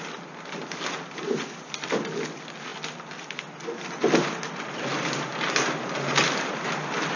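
Sail being hoisted by hand on a small gaff-rigged wooden sailboat: sailcloth rustling and the halyard and spars knocking, heard as an irregular run of swishes and clicks.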